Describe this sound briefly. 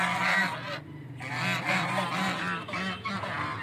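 A flock of domestic geese honking and cackling, many calls overlapping almost without pause.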